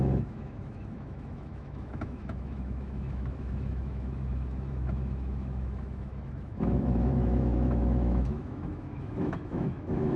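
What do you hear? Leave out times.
A heavy truck's diesel engine running, from an International 9300. Its level steps abruptly between loud stretches and quieter ones several times.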